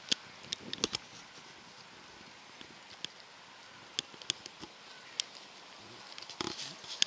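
Sheep cropping grass at close range: irregular short, crisp snaps and tears as they bite and pull the grass, over a faint steady outdoor hiss.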